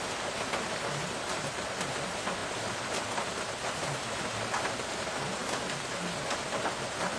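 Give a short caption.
Steady rain falling on the pavement, lawn and leaves.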